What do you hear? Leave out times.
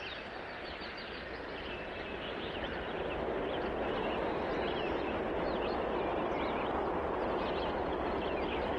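Outdoor mountain-meadow ambience: a steady rushing noise with many short, high bird chirps scattered throughout.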